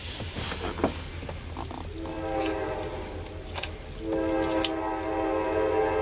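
Locomotive air horn sounding a long, steady chord. It comes in faintly about a third of the way through, jumps louder a little past halfway and keeps swelling as the train approaches.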